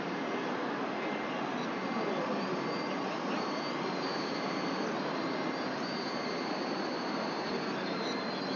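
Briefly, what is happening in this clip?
Steady rushing background noise of a busy model-building hall. Over it, a thin high whine cuts in and out several times as the RC model wheeled excavator's hydraulic pump runs while it works its arm and bucket.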